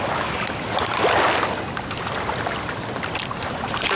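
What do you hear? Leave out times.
Small waves lapping steadily at the lake's edge. Scattered sharp clicks and knocks sound over it.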